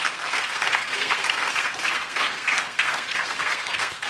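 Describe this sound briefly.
Audience applauding.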